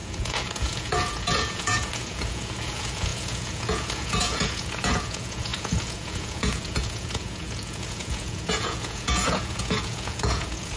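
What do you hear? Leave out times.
Onion, garlic and green chili sizzling in a stainless steel frying pan while a metal slotted turner clinks and scrapes against the pan as they are stirred.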